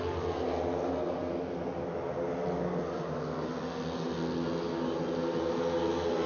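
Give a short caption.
A pack of four speedway motorcycles racing, their 500cc single-cylinder methanol engines running flat out.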